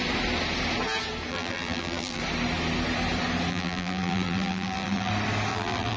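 Diesel truck engine running as a tanker truck pulls past, its engine note rising through the second half. A short horn toot about a second in.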